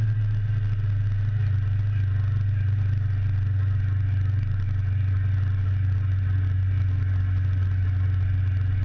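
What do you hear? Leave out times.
Motorcycle engine running at a steady cruise, with wind rushing over the mount.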